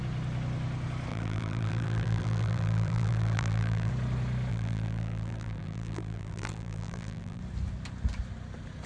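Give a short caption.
Mini excavator's diesel engine running steadily under digging load, rising and falling slowly in strength.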